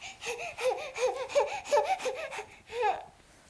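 Baby babbling: a quick run of short, high-pitched syllables, each rising and falling, for about three seconds before it stops.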